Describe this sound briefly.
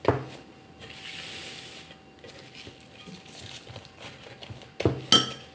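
Hands handling thin warqa pastry sheets in a round metal baking pan: soft rustling and pressing.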